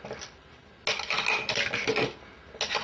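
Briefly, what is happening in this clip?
UpLULA universal pistol magazine loader loading 9mm cartridges into a Glock magazine. First some scattered clicks and scrapes as the loader is fitted and handled.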